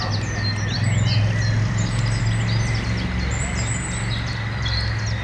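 Small birds chirping over and over, short quick chirps throughout, over a steady low rumble of outdoor background noise.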